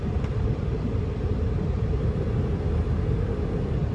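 Steady low rumble and hum inside a car's cabin, the engine idling while parked.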